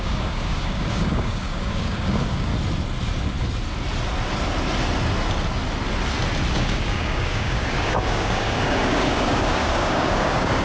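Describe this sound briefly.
Street traffic heard from a moving bicycle: a steady low rumble of passing cars.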